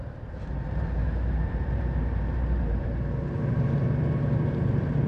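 A boat's engine running with a steady low drone that grows a little louder in the second half.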